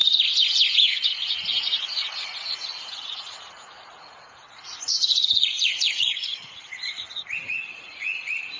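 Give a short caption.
Birdsong: busy high chirps and trills, phrase after phrase.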